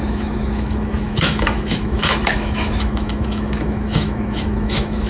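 Rolled paper money in plastic bags being pushed and fitted into a round cardboard box: a few light clicks and rustles, the sharpest about one and a half seconds in, over a steady low hum.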